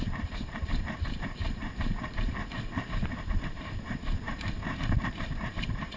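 Wind buffeting the microphone of an action camera on a boat at sea: a gusty low rumble that surges and eases unevenly.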